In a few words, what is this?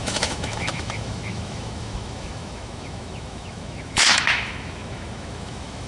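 rifle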